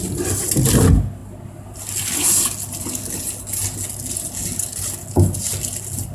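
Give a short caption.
Kitchen knife cutting tatsoi and fish sausage on a plastic cutting board: irregular crisp cuts through the stalks and leaves, with knocks of the blade on the board.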